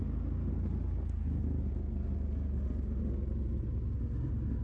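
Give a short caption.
ATV engine running with a steady low drone.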